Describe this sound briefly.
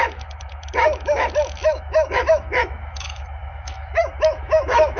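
A dog barking over and over in quick runs of yaps, over the low, steady drone of an approaching 2M62U diesel locomotive's two-stroke engines, which grows louder as the freight train comes closer.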